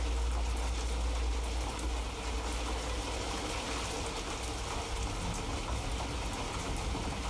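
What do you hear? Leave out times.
Light rain falling steadily.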